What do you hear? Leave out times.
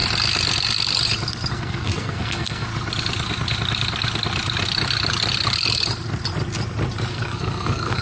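Small boat engine running steadily with a constant low hum. A higher whir comes and goes several times over it.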